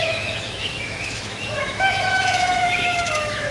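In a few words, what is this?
rooster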